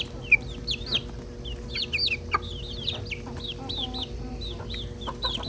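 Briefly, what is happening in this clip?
Silkie chickens clucking softly as they peck at food, with many short high chirps scattered throughout.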